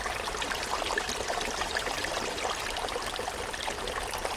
Soundscapes > Nature
MGRec-04 BROOKE - TRICKLING MS CHARLEVOIX
Small stream in Charlevoix, Quebec, Canada. RSM-191, SoundDevice 722.